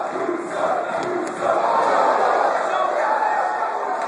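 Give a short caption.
Crowd of boxing spectators shouting.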